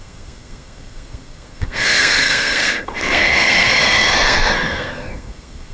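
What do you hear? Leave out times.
Breath blown right onto a small clip-on microphone held at the mouth.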